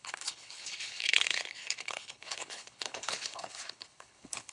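Paper pages of a picture book being turned, rustling and crinkling in a string of short scrapes and clicks, loudest about one and a half seconds in.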